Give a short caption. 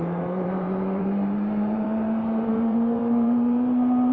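Honda CBR650R's inline-four engine pulling under acceleration, its note rising steadily.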